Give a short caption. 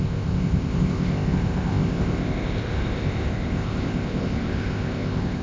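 Motorcycle engine running while riding, over a steady low rumble.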